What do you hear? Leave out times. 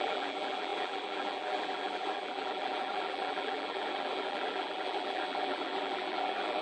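Vertical milling machine running with an offset boring head cutting a bearing housing bore in a metal bar: a steady whirr with several steady tones.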